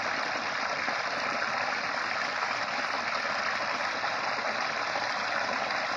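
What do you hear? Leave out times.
Small waterfall: a shallow creek spilling over a rock ledge into a foamy pool, a steady splashing rush of water.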